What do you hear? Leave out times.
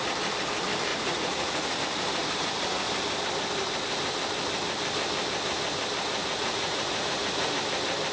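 Vintage vertical stationary engine driving a dynamo, running steadily at an even speed with a fast, regular beat.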